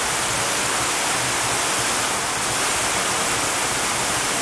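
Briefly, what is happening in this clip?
Fountain jets splashing into their basin, a steady rush of water.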